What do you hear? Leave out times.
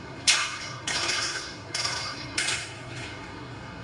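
White metal tubes of a laundry organizer frame clanking and clinking against each other as the frame is handled and stood upright.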